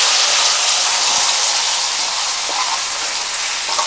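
Jaggery water poured into a kadai of hot oil and fried spices, sizzling with a steady hiss that slowly eases off as the liquid goes in. A couple of light knocks near the end.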